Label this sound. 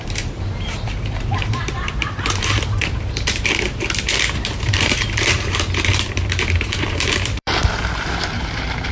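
foil bag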